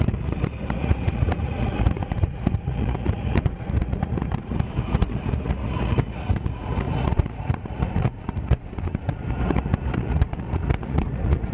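Finale barrage of aerial firework shells: many bangs following one another so fast that they run together into a continuous rumble.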